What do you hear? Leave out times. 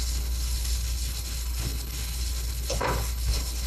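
Minced onion and garlic sizzling in melted butter in a frying pan.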